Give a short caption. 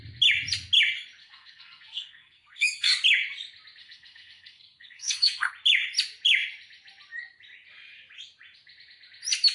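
Greater racket-tailed drongo calling over and over.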